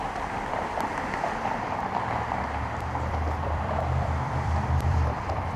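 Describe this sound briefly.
Wind rushing over a bike-mounted camera's microphone while riding through city streets, with passing traffic around.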